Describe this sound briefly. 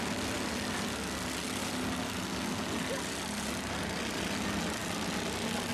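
Several garden tractor and riding mower engines running together as the tractors drive around, a steady overlapping engine din with crowd noise behind.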